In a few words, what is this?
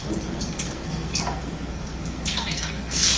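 water tap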